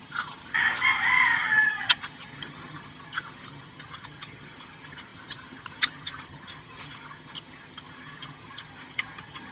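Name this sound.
rooster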